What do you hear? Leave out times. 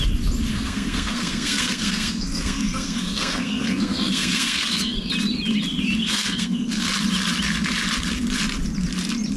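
Insects buzzing in a low, wavering drone.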